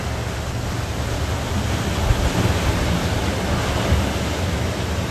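Ocean surf breaking and washing up the shore as a continuous hiss over a low rumble. It swells about one and a half seconds in and eases off toward the end.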